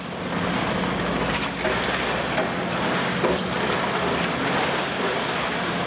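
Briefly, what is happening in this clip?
Cat 352F demolition excavator's C13 diesel engine running with a steady hum, under the crunching and cracking of reinforced concrete being broken from the upper floors and rubble clattering down.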